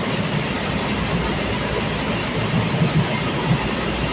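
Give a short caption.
Steady low rumble of a Los Angeles Metro K Line light-rail car in motion, heard from inside the car.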